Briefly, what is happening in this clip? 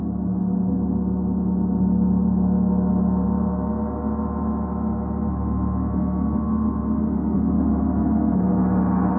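Paiste Saturn planetary gong, tuned to D at 147.85 Hz, played continuously so that it sustains a shimmering wash of many steady overtones.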